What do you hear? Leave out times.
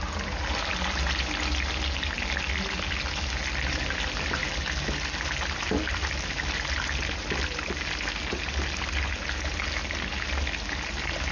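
Hot oil sizzling steadily as whole fish are fried in a frying pan.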